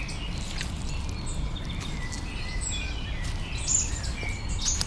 Mariborski otok, river Drava, tiny sand bay under old trees - tree branches descend, touching water surface
just after rain has stopped, slow walk